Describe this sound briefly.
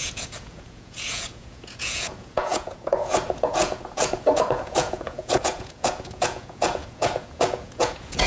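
Chef's knife chopping onion and carrot on a wooden cutting board.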